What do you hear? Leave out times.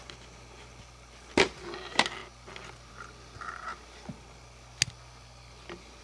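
Irregular clicks, taps and scratches of a kitten's claws and teeth batting at a camcorder and its lens cap, heard right at the camera body.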